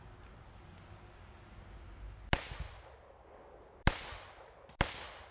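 Three shots from a GSG Firefly .22 LR semi-automatic pistol firing CCI Stinger hyper-velocity rounds. Each is a sharp crack with a short echo: the first comes about two and a half seconds in, and the other two follow a second and a half and then under a second later.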